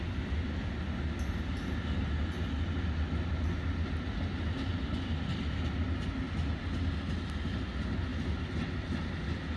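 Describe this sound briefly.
Freight train of open, tank and covered goods wagons rolling past: a steady rumble of wheels on rail with a thin, constant high whine and a few light knocks from the wheels.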